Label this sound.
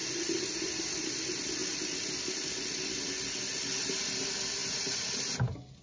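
water tap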